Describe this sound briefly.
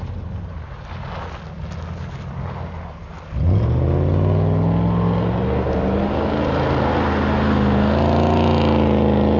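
Vehicle engine revving: after a quieter stretch.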